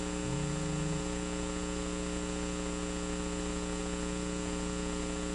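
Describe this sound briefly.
Steady electrical mains hum, with a few faint brief clicks scattered through it.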